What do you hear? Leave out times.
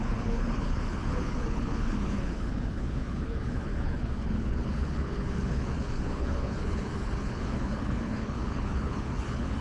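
Steady low rumble of background noise, with faint short hums now and then.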